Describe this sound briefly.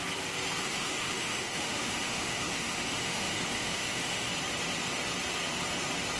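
Homemade band sawmill cutting through an old coconut log, a steady machine-and-blade noise with a fast ripple.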